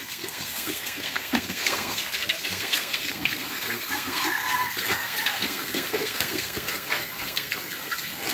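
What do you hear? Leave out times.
Young pigs grunting and moving about a concrete pen, with many small knocks and scuffs throughout and a few short higher-pitched calls.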